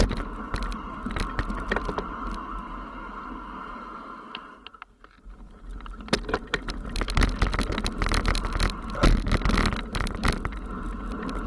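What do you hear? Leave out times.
Mountain bike descending a rough dirt trail, heard from a camera mounted on the bike: constant rattling and knocking as the bike and mount jolt over stones and roots, over tyre noise on loose dirt and a low wind rumble.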